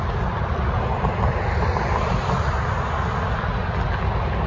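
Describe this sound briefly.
Steady rumble of cars and a pickup driving along the street and over the rail crossing, with wind buffeting the microphone.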